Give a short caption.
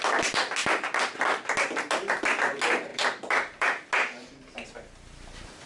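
A small audience clapping.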